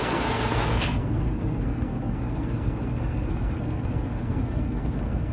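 Vehicle engine idling with a steady low rumble. About half a second in, the higher background hiss drops away abruptly, leaving mostly the engine's low rumble.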